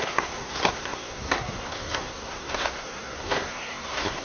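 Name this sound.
footsteps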